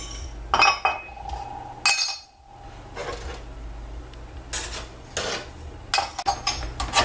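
Steel parts of a TH400 automatic transmission clutch drum clinking and clanking against each other and the steel workbench as they are lifted off and fitted back on. The clinks come one at a time, one of them ringing on briefly about half a second in, then several more close together in the last few seconds.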